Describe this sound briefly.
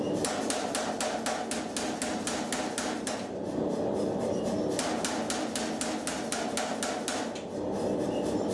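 Mechanical power hammer pounding a red-hot iron bar between its dies in rapid, steady blows, drawing out the hot iron.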